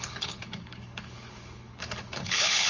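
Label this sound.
impact driver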